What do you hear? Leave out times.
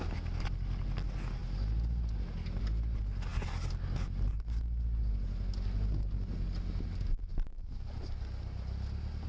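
Subaru four-wheel-drive engines working off-road. First an engine revs up and down in bursts as the car pushes through muddy holes.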